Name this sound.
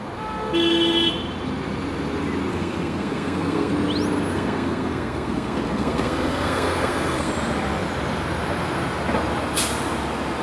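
traffic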